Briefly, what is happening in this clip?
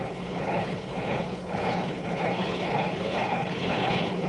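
Union Pacific Big Boy articulated steam locomotive working hard.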